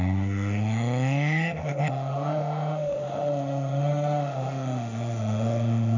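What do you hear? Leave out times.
Off-road Maruti Gypsy's engine revving hard under load on a mud course.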